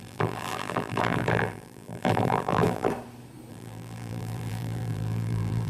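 Metal clattering of an oven's wire rack in two quick bursts, then a glass casserole dish scraping across the wire rack near the end as it is slid into the oven, over a steady low hum.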